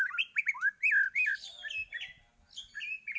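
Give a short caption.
White-rumped shama (murai batu) singing: it opens with a fast rattling trill.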